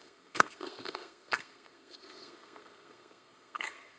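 Camera tripod legs being set out: a few sharp clicks and knocks from the leg locks and joints, the two loudest about a second apart early on, and one more near the end.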